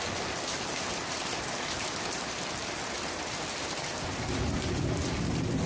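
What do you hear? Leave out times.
Heavy rain falling steadily on leaves and a house.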